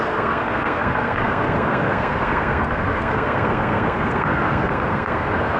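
Steady rushing noise of a bicycle rolling along a paved trail: tyre and wind noise, with a few faint ticks.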